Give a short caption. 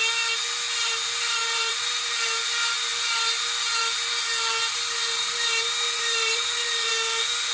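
Dremel rotary tool running through its flex-shaft attachment, a small burr grinding into wood with a steady high-pitched whine that wavers slightly as the burr is pressed and moved in the carving.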